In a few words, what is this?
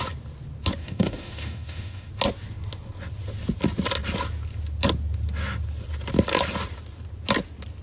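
slime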